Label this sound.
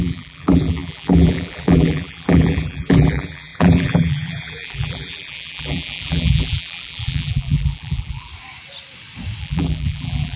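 steel formwork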